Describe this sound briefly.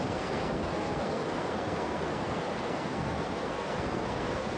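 Steady rushing noise of ocean surf, with wind buffeting the microphone and no seal calls.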